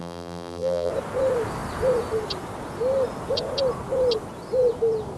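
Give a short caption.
Common wood pigeon singing: three phrases of four or five low coos each, every coo rising and falling in pitch.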